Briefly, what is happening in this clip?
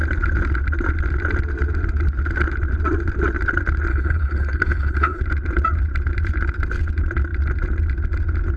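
Steady, loud rumble and hum of a GT DHI downhill mountain bike rolling fast over a snowy forest trail, picked up by a camera mounted on the front fork, with scattered short knocks from bumps in the trail.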